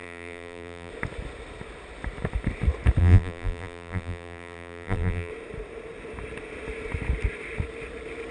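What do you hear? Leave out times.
Longboard urethane wheels rolling fast on asphalt with a steady hum and repeated low thumps.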